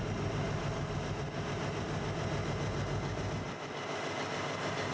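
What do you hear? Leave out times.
Class 60 diesel locomotive's eight-cylinder Mirrlees engine running as it slowly passes with a train of box wagons.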